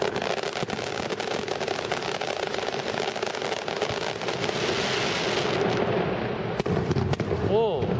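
Aerial fireworks shells bursting overhead in quick succession, a dense run of sharp pops and bangs.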